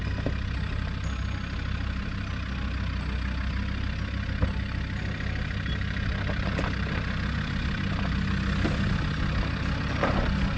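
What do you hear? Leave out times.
Land Rover Discovery's engine running steadily at low revs as it crawls up a rocky track, with tyres crunching and knocking over rocks and gravel.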